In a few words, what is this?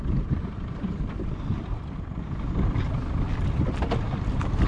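wind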